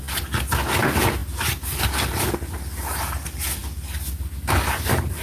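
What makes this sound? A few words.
clothes rustling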